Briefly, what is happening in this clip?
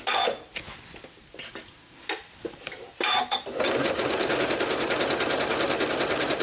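Janome MC9400 computerized sewing machine stitching a decorative heirloom stitch.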